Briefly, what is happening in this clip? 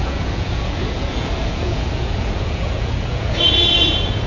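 City street traffic: minibuses, vans and cars running past with a steady low engine rumble.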